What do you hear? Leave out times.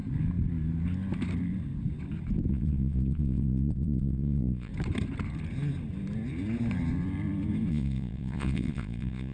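Motocross dirt bike engine running hard, its pitch rising and falling again and again as the rider accelerates and shifts. Wind and bumps buffet the bike-mounted camera's microphone throughout.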